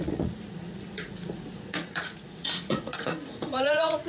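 Metal spoons and forks clinking and scraping against ceramic plates and bowls during a meal, a handful of sharp clinks. A person's voice is heard briefly near the end.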